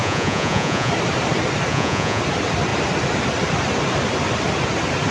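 Steady rushing noise of a mountain river in flash flood, swollen with muddy water and debris.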